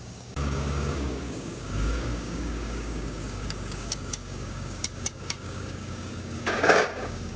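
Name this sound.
engine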